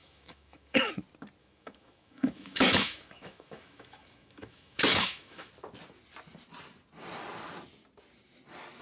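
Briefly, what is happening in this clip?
A power stapler firing staples through plywood strips into a wooden tabletop.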